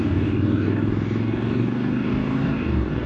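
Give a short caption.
Triumph Scrambler 1200 XC's parallel-twin engine pulling away and accelerating through the gears.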